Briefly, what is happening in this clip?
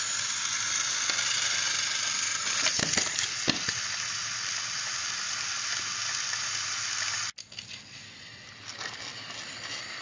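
Plarail battery-powered toy locomotive (Hiro) running along plastic track, its small motor and gears making a steady high whir.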